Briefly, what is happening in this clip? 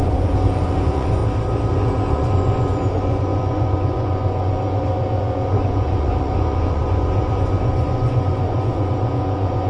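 Solaris Urbino 18 IV articulated city bus heard on board while running.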